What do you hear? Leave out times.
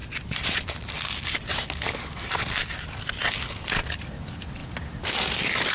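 Dry sticks, bark and brush being handled.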